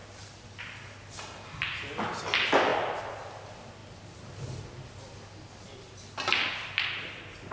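Snooker balls clicking as the cue strikes the cue ball and the balls knock together, about eight sharp clicks with a ringing echo, the loudest about two and a half seconds in.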